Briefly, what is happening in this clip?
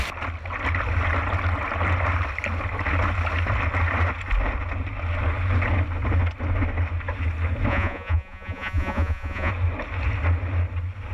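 Rushing, splashing whitewater of a breaking wave around a stand-up paddleboard's nose, with wind buffeting the board-mounted action camera's microphone as a heavy rumble.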